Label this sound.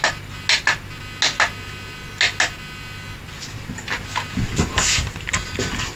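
model tractor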